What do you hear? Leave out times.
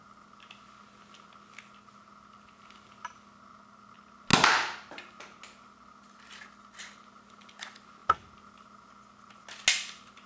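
Zuru X-Shot MK3 spring-powered toy dart blaster firing foam darts.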